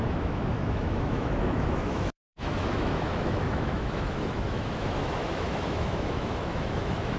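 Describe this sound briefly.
Ocean surf breaking against and washing over a low rock ledge: a steady rushing of water, mixed with wind buffeting the microphone.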